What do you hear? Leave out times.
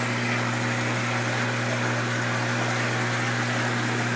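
Aquarium equipment running: bubbling water from air-driven sponge filters over a steady low hum.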